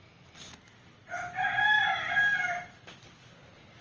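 A rooster crowing once, starting a little over a second in and lasting about a second and a half.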